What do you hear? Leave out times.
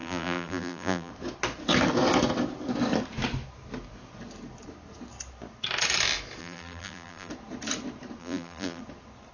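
Plastic K'nex pieces clicking and snapping together as they are assembled by hand, with parts knocking and rattling on a wooden tabletop.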